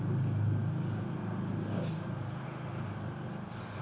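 A steady low mechanical hum, easing slightly toward the end.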